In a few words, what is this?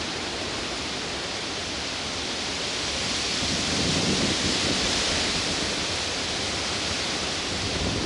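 noise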